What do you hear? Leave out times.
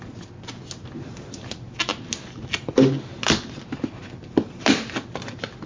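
Cardboard retail box being handled and opened by hand.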